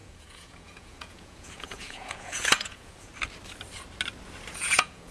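Metal camera tripod legs being pulled out and set, the tubes sliding and clinking, with several small clicks and two louder clacks, one near the middle and one about two seconds later.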